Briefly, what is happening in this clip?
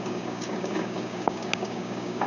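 Steady bubbling and low hum from an aquarium's air line.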